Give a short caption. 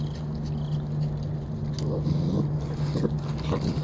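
Raccoon crunching and chewing cheese-puff balls and nosing their plastic bag, a scatter of small crackles and clicks, over a steady low machine hum.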